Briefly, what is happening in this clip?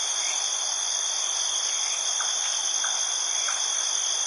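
Steady chorus of crickets trilling, a continuous high-pitched ringing, with faint irregular short ticks underneath.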